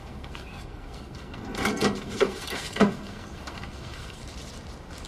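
A few short soft handling noises about one and a half to two and a half seconds in, over quiet room tone.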